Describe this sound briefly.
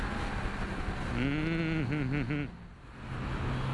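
Inline-four engine of a Kawasaki Z900 motorcycle running at highway speed under heavy wind noise on the microphone.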